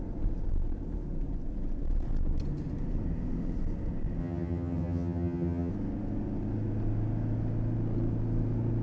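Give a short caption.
Car driving on a road, heard from inside the cabin: a steady engine hum with tyre and road noise, the engine note changing pitch a few times as the car's speed changes.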